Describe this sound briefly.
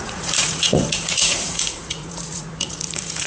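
Hands kneading and squishing a raw ground beef mixture in a plastic bowl.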